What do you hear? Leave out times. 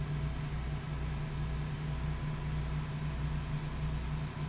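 Twin Cummins QSC 600 hp six-cylinder marine diesels running at idle as they warm up, heard from inside the wheelhouse: a loud, steady drone.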